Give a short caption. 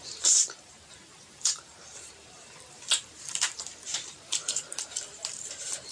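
Close-miked eating sounds: wet chewing, lip smacks and the squish of rice and curry being mixed and eaten by hand.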